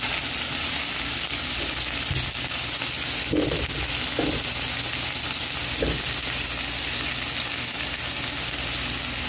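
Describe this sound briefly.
Chopped onion frying in hot oil in a nonstick pan, a steady sizzle with fine crackles as the onion is being browned.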